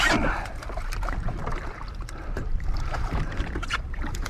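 Hooked gafftopsail catfish splashing and thrashing at the surface beside a jet ski as it is reeled in, with a louder splash just after the start and water washing and dripping throughout.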